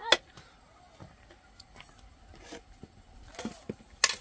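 Metal slotted ladle knocking and scraping against a steel pot and colander as cooked noodles are lifted out: a sharp clink near the start and a few more near the end, with faint scraping between.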